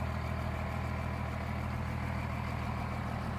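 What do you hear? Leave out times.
1989 Cummins 6BT 5.9-litre inline-six turbo diesel idling steadily.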